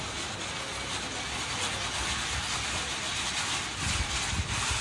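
Steady airport apron noise: a broad hiss of jet engines, with low rumbles about four seconds in.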